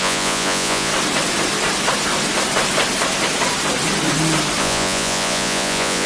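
Steady hiss of background noise, with a few faint ticks of a marker writing on a whiteboard.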